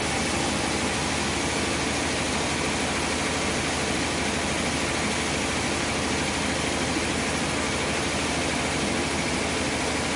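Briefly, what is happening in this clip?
Sawmill band saw machinery running steadily, an even, unbroken machine drone with no cut into the wood.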